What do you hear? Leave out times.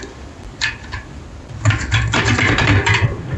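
Light metallic clicks and clinks of hand work on a bicycle cassette, as the lockring tool is taken off and the steel sprockets, wrapped in chain, are slid off the rear hub.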